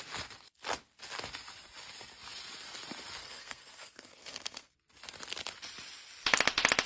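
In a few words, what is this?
plastic bag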